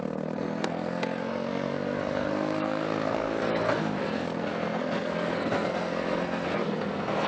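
Wolf Striker 125cc mini motorcycle engine running on its newly fitted carburetor under a ride, its note climbing in pitch as it accelerates, dropping about three and a half seconds in, then holding steady, with wind noise on the helmet microphone.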